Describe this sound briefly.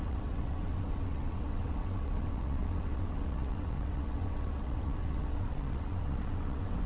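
Diesel multiple unit standing in the station with its diesel engines idling steadily.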